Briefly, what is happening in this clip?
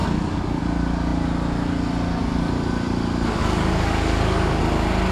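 Urban street traffic: a steady engine drone with the low rumble of passing vehicles.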